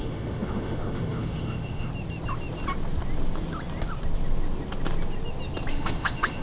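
Birds calling at dawn: a fast, even trill twice over and scattered chirps, then a louder run of about a dozen sharp, quick notes in the last three seconds.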